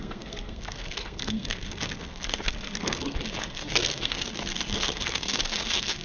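Clear plastic candy bag crinkling as it is handled and rummaged through, growing louder and busier toward the end.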